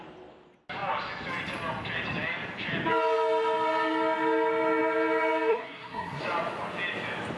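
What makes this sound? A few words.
train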